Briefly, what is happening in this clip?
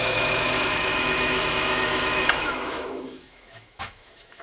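A wood lathe spins up, and a hand tool cuts into the turning hardwood duck call blank: a steady scraping hiss over the motor's hum, taking more wood out of the mouthpiece.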